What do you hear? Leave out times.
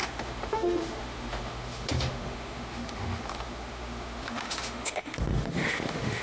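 Monstargear MK16BT mechanical keyboard with Cherry switches being handled and pressed. Scattered single sharp key clicks and knocks are heard.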